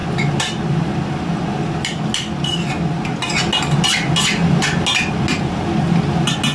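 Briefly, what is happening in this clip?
Metal spoon scraping tuna out of a tin can and stirring it into vegetables in a stainless steel pot.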